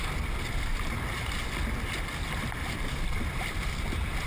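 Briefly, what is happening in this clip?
Dragon boat under way with the crew paddling: a faint, steady rush of water and wind on the microphone, with a few faint clicks.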